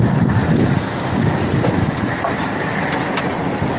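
A road vehicle going by on the street below, heard as a low rumble that swells loudest in the first second and then settles into steady traffic noise.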